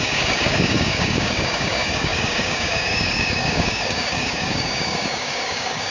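Lithium cordless drill turning an ice auger through lake ice: a steady electric motor whine over the grinding and churning of ice chips.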